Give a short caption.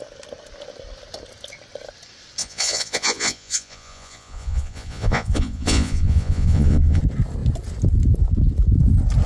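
Metal kettle and teapot clinking several times.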